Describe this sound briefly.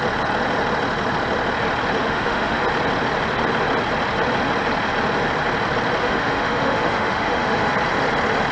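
Heavy diesel engines of tree-removal equipment running steadily.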